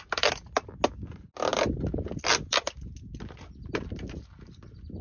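Thin clear plastic clamshell container being pried open, its lid crackling and snapping in a quick irregular run of sharp clicks and crinkles, loudest about two and a half seconds in.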